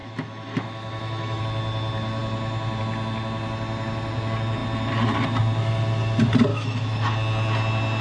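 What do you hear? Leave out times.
Philips electric juicer's motor running with a steady hum while produce is pushed down its feed chute.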